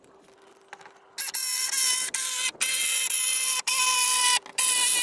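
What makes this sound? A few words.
jigsaw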